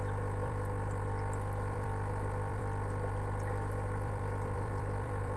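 Aquarium pump and filter running: a steady low hum with water trickling and bubbling.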